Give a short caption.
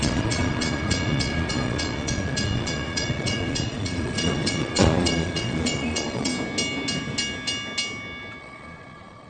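A train rumbling past a railroad grade crossing, the rumble dying away as it recedes. The crossing signal's bell rings in quick, even strokes throughout.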